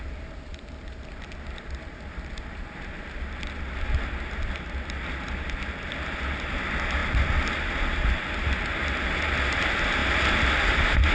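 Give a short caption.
Wind rushing over a helmet-mounted camera along with the hiss of sliding down through snow.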